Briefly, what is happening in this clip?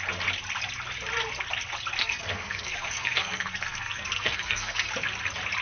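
Water trickling steadily.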